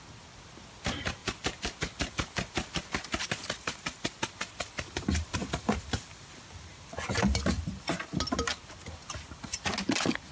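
Puppies' paws and claws pattering on wooden decking: a fast, even run of light clicks for about five seconds, then a few scuffling bursts later on.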